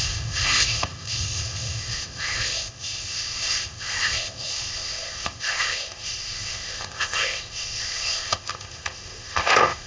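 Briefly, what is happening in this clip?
Irregular rubbing, scraping and light clicking close to the microphone over a low rumble, the sound of a hand-held phone being handled and moved around.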